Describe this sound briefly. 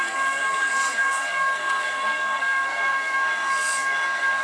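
Railroad warning signal sounding as a train approaches: a high-pitched tone of a couple of steady notes with overtones that starts suddenly and holds without a break.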